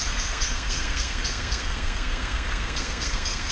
dale, Piramida, Slovenia - spring waters
spring sounds ... stream, distant carbide firing, birds
Vzhodna Slovenija, Slovenija, March 2013